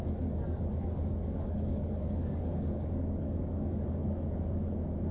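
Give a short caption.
Iarnród Éireann Class 2600 diesel multiple unit running along, heard from inside the carriage: a steady, loud low drone of the underfloor diesel engine and running gear.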